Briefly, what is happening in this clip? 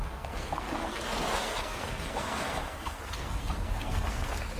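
Wind buffeting the microphone over the steady rush of water and breeze past a sailboat under sail.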